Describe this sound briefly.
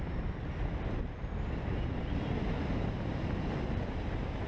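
Steady wind rushing over the microphone, mixed with the tyre and road noise of a car driving at speed.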